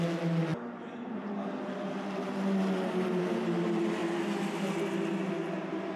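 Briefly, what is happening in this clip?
Open-wheel single-seater race car engines as the cars drive past on the track.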